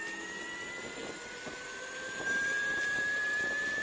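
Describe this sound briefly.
Brushless electric hub/belt motor of a 72V DIY electric scooter whining under hard acceleration.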